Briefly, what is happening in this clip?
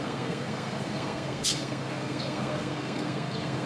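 A hybrid electric city bus idling at a stop with a steady low hum, amid street traffic noise.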